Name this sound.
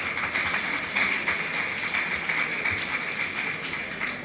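applause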